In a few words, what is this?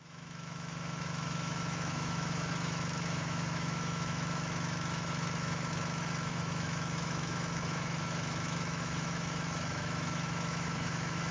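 diesel locomotive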